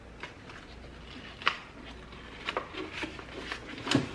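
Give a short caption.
Paper and plastic bags of flour crinkling and rustling as flour is poured and shaken into a clear plastic storage container.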